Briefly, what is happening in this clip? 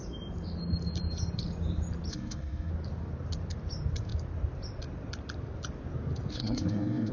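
Outdoor ambience: many small, sharp clicks and a few brief high chirps over a steady low hum.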